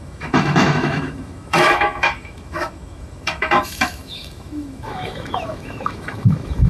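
Steel plate lid and iron kadai clattering: a scrape, then a sharp ringing clang about one and a half seconds in as the lid goes on, followed by a few lighter metal clinks from a ladle.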